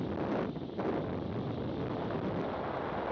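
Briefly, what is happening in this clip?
Wind rushing over the microphone of a Garmin Virb Elite action camera on a BMW F800GS ridden at road speed, with the bike's running noise underneath.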